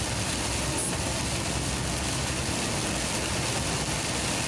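Lorry's diesel engine running steadily while under way, heard from inside the cab, over an even hiss of tyres on a rain-soaked road.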